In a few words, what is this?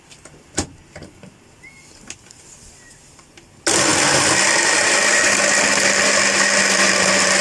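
blender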